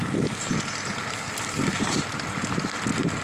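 Bicycle rolling fast on rough asphalt: a steady rush of tyre and wind noise with irregular knocks and rattles from the bike.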